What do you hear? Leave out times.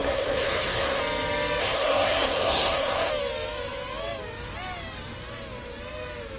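Mini X8 180 drone's eight small brushless motors (DYS 1306 3100 kV) and propellers buzzing in flight. The pitch wavers up and down with the throttle.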